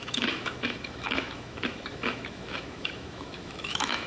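Crunchy chewing of a dehydrated chicken breast meat crisp: short crisp crunches, about two a second.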